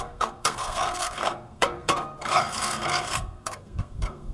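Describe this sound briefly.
A metal spatula scraping and clicking against a cast iron skillet as minced garlic is stirred in melted butter, in quick irregular strokes.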